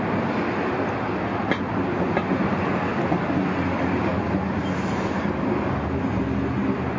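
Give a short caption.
Steady city street traffic noise: a continuous rumble and hiss of passing cars, with a few faint clicks.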